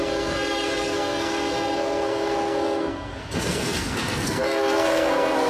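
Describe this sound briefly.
Union Pacific freight locomotive's air horn sounding a long chord.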